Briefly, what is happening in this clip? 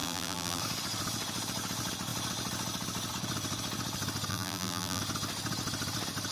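Homemade table circular saw running steadily at speed as its blade rips lamtoro (leucaena) wood.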